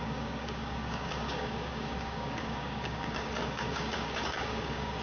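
Aquarius Gremlins playing cards, with a coated linen-like finish, clicking and snapping against each other as the deck is handled and fanned out in the hands. A few scattered clicks come first, then a quick flurry of sharper clicks in the second half.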